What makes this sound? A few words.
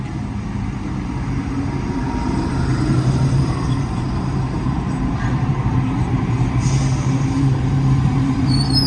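diesel locomotive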